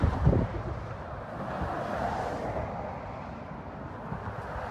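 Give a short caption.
Road traffic on the Golden Gate Bridge: a continuous rush of cars and trucks passing close by in the lanes beside the sidewalk, with a deep rumble.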